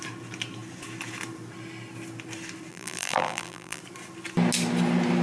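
Thin plastic film being peeled off a plastic lunchbox tray, with small rustles and clicks and one sharp, loud crinkle about three seconds in. About four and a half seconds in, a steady hum with a hiss starts and keeps going.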